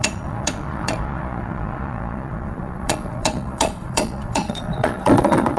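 Hammer tapping the end of an angled-tip pry tool wedged against a stuck CV axle's inner joint, working the axle loose from the transmission. Three light taps, a pause of about two seconds, then steady taps that speed up into a quick run of strikes near the end.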